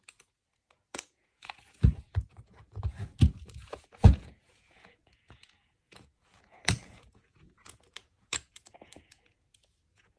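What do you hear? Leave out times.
Handling of a hard plastic Puppycorn Surprise toy egg as fingers pick and pry at its shell: scattered sharp clicks, taps and small scratches.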